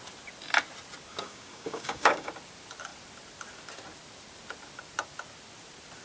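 Irregular small clicks and taps of hand tools and parts being handled on a printed circuit board, the loudest about half a second in and a cluster around two seconds in.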